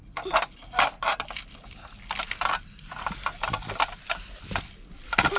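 Plastic toy grader pushed by hand over bark mulch, dirt and twigs: its wheels crunch and scrape in an irregular run of crackles.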